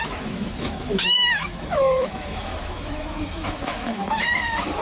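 Young kitten meowing: about four short, high meows with an arching pitch, the loudest about a second in, followed by a lower one that falls in pitch.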